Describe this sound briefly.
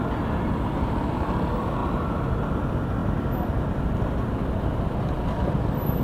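Steady city road traffic noise.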